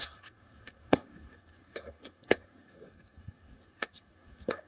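Pickleball paddles hitting a hard plastic pickleball, with the ball bouncing on the court, during a rally: a string of sharp, irregular pops, the loudest about a second and two and a half seconds in.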